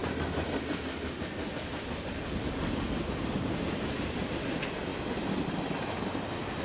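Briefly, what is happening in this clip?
Locomotive air horn sounding several tones at once.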